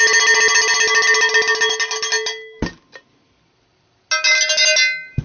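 A cowbell rung rapidly, many quick strokes with a steady metallic ringing, for about three seconds. It stops short with a knock. After a short silence, a second, shorter burst of ringing at a slightly higher pitch comes in, also cut off with a knock.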